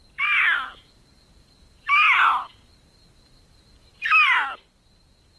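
Female Florida panther caterwauling: three loud yowls about two seconds apart, each falling in pitch. This is the mating call a female in heat uses to tell males she is ready to mate. A faint steady high tone runs underneath.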